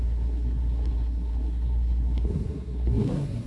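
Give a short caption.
Kawasaki Ninja 300 parallel-twin engine idling through a Yoshimura aftermarket exhaust, warming up.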